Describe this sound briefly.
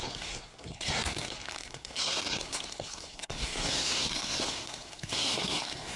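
Footsteps crunching through dry fallen leaves at a slow walking pace, about five crunching steps with a crackle of leaves between them.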